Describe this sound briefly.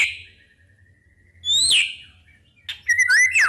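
Medan-type white-rumped shama singing loudly: phrases of clear whistles, rising slurred notes and quick runs of notes, separated by short pauses.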